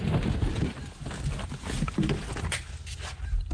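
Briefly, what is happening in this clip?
Old molded car carpet being handled and pulled loose from the floor pan: rustling and scraping with many irregular knocks and clicks.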